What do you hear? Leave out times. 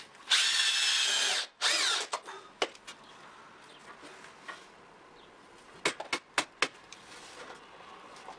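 Power drill-driver running in bursts, driving the screws that fix an air-conditioner outdoor-unit wall bracket into plugged holes, its whine wavering in pitch as it loads.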